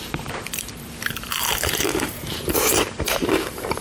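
Crunching bites into a crispy breaded KFC hot wing, then chewing. A few small clicks come first, then a dense crackle of crunching from about one and a half seconds in, with a couple of sharp snaps near the end.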